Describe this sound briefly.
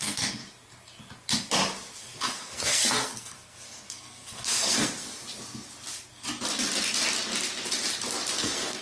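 Cardboard carton of a CyberPower UPS being opened by hand: flaps bent back and the box knocked.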